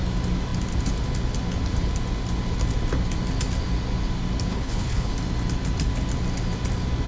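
Low steady background hum with a faint thin tone and scattered soft ticks.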